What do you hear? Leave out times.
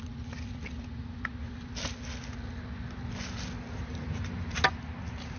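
A shovel and a long-handled digging tool working hard, rocky clay soil: scattered scrapes and short knocks.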